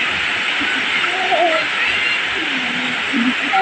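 Steady rain pouring onto leaves and wet ground, an even hiss.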